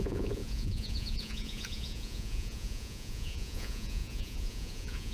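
Outdoor river ambience heard from a kayak: a steady low rumble of open-air background noise with a few faint bird chirps about one and a half seconds in.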